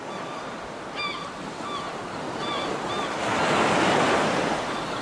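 Sea waves washing in, building to a surge about three and a half seconds in, with short bird calls repeated over them.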